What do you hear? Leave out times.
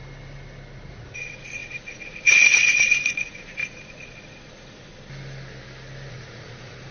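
A car's engine idling steadily as its tyre rolls slowly over and crushes small objects on concrete.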